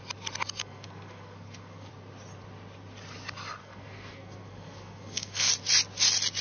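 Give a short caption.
Plastic toy fruit halves being cut with a plastic toy knife and pulled apart along the seam.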